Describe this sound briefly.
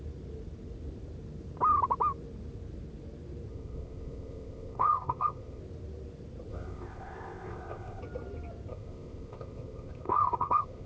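Zebra dove (perkutut) cooing.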